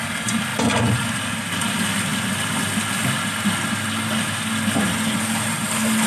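Stir-fry cooking at a gas stove: a steady low hum, one loud clatter of cookware about half a second in, and a few light clicks near the end.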